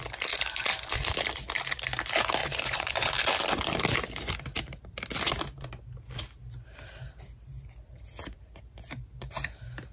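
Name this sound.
booster pack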